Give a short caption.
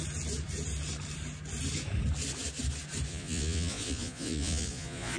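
Small paint roller rolling paint onto the painted wooden panels of a kitchen island.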